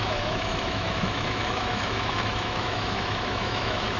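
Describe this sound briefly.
Mercedes-Benz Citaro C2 hybrid city bus standing with its engine idling, heard from inside the passenger cabin.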